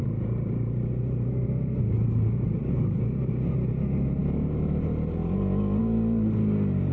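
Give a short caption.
Bajaj Dominar 250's single-cylinder engine running steadily on a dirt track.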